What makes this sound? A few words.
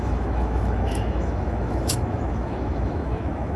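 lighter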